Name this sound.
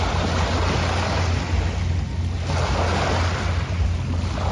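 waves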